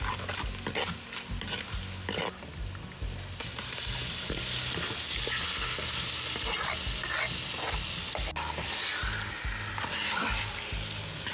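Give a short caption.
Spices and onions frying in oil in a clay pot, with a coconut-shell spoon scraping and stirring.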